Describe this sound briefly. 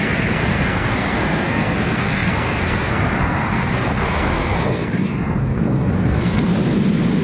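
Skydiving freefall wind rushing over a GoPro camera's microphone: a loud, steady buffeting of air.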